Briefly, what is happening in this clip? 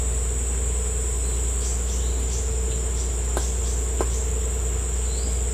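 Steady chorus of insects with a constant high-pitched trill, over a continuous low rumble and a few faint scattered clicks.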